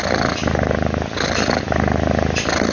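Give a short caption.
Sleeping tabby kitten snoring noisily.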